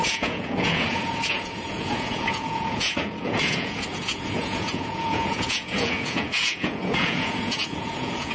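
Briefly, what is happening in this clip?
Forging-shop noise from a heavy power hammer working steel: sharp metallic blows at irregular spacing.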